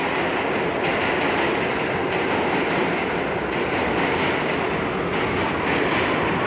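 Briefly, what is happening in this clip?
New York City IRT subway train running through an underground station: a steady, loud rumble of steel wheels on the rails.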